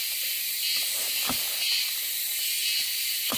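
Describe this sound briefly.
A steady high insect chorus, hissing and pulsing in short chirrs.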